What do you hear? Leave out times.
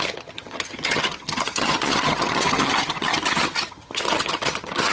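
Clear plastic ration pouch crinkling as hands squeeze and knead the rehydrating freeze-dried rice inside.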